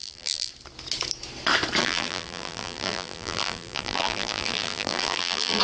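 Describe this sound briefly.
Metal handcuffs clinking and clicking amid rustling clothing, a series of short sharp sounds.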